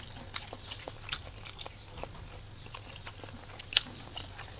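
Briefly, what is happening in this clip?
Close-up eating sounds of a person slurping and chewing instant cup ramen noodles.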